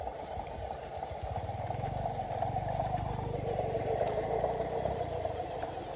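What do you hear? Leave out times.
Radio-controlled model truck's small electric drive motor and gearbox whining and rattling as it pulls a loaded trailer.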